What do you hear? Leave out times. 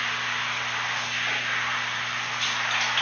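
Shower water spraying steadily onto a person and splattering on a tiled floor, with a few sharper splashes.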